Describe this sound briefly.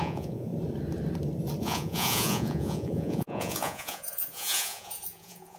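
Kitchen knife slicing through green chillies on a cutting board.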